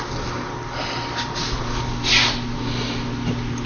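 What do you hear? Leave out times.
A cloth wiping a small glass colorimeter cuvette: quiet handling and rubbing.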